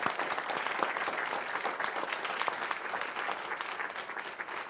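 Audience applauding at the end of a talk, a faint, dense patter of clapping that slowly dies away.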